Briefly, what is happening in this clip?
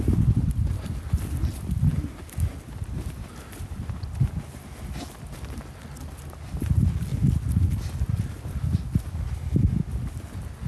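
Footsteps on dry, loose freshly sown topsoil.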